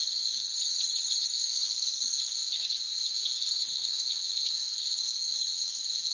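Steady insect chorus: a high, continuous trill that runs unbroken.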